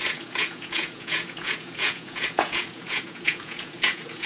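Hand-twisted pepper grinder cracking black peppercorns, a quick rasping crunch at each twist, about three strokes a second.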